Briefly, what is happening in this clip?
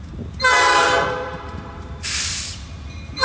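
Diesel freight locomotive air horn sounding the grade-crossing signal, long, long, short, long.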